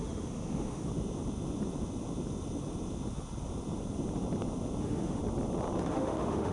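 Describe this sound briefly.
Wind buffeting the microphone of a wing-mounted action camera on an RC plane in flight.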